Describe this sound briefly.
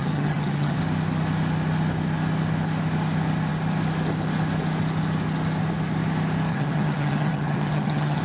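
A motor vehicle's engine running at a steady speed while travelling: an unbroken low hum that holds the same pitch throughout.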